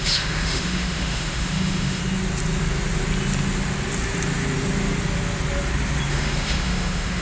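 A steady low rumble, with a few faint high chirps about half a second in.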